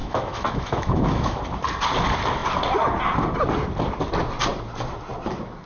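Quick, irregular footsteps of boots on concrete floors and stairs littered with debris, with scattered knocks.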